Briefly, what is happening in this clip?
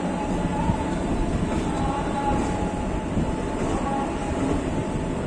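Indian Railways passenger coaches rolling slowly past as the express pulls out, wheels running on the track with a steady rumble. A faint high squeal from the wheels comes and goes.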